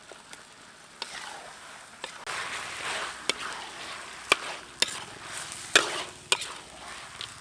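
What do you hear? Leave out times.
Raw chicken pieces sizzling as they are stir-fried in curry paste in a wok.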